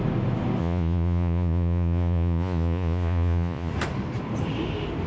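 Temsa MD9 LE city bus heard from inside the passenger cabin while driving: its diesel engine and Allison automatic gearbox give a low drone that grows louder about a second in, then eases off and drops slightly in pitch. A single sharp knock comes about four seconds in.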